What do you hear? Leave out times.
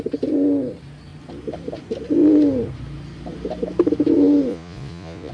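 Domestic pigeon cooing: a long run of repeated rolling coos in short phrases.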